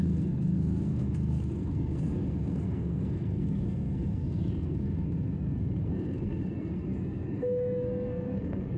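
Jet airliner engines at takeoff power heard inside the cabin: a loud, steady rumble. The rolling vibration from the runway smooths out about two seconds in as the plane lifts off. A short steady tone sounds for about a second near the end.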